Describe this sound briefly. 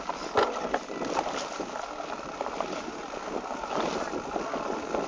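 Mountain bike riding over a rough dirt trail: a continuous rattling, rustling noise broken by irregular knocks and clatter from bumps, with wind on the microphone.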